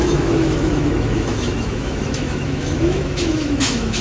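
Low drone of a NovaBus LFS CNG city bus running, heard inside the cabin, with the Cummins L9N natural-gas engine and drivetrain underneath. A whine rises and falls twice, and a few short clicks come near the end.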